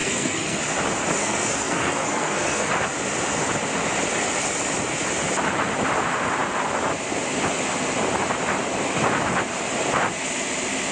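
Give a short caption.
Turbine noise from a U.S. Marine Corps KC-130J on the airfield ramp: a quieter hum with steady tones.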